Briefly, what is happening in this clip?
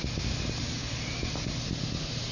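A steady low engine drone.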